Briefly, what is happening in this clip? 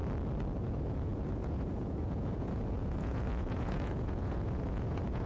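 Strong wind buffeting a nest camera's microphone: a loud, continuous low rumble.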